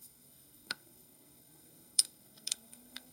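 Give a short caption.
Sharp clicks and taps of metal brake caliper halves and bolts being handled and fitted together on a workbench.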